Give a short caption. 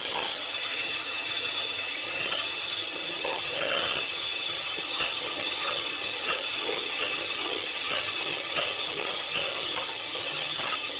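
Electric hand mixer running steadily at speed, beating eggs in a bowl until smooth, with occasional clicks.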